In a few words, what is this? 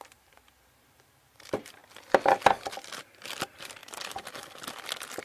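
plastic packaging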